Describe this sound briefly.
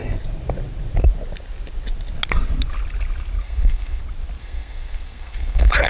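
Water sloshing and splashing around a freediver swimming at the surface.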